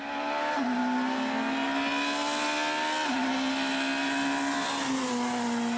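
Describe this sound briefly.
Rally car engines at high revs on a tarmac stage, the engine note climbing and dropping in pitch as the drivers shift gears through the corners, with a hiss of tyres and exhaust over it.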